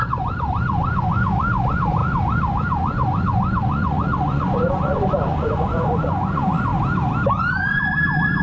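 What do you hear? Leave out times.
Emergency sirens in slow traffic.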